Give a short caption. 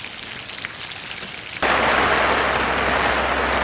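Steady rain falling on a camping tarp.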